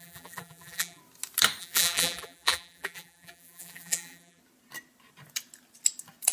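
Handheld crank can opener working around the rim of a metal can: a run of irregular metallic clicks and clacks, loudest about one and a half seconds in.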